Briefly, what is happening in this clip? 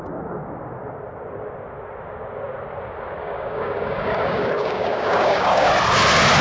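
F-15C Eagle jet, twin Pratt & Whitney F100 turbofans, approaching on a flyby.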